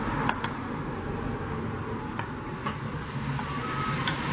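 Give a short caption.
A metal tool scraping and clicking against an aluminium pressure-cooker lid.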